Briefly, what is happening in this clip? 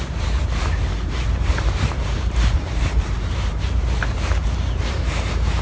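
Footsteps of a person walking outdoors, with rubbing and handling rustle, many faint scattered ticks, and a low steady rumble underneath.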